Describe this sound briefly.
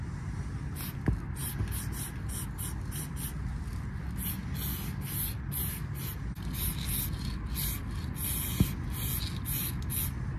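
Aerosol spray paint can spraying in many short bursts of hiss, with a few longer sprays, as lines and dots are painted.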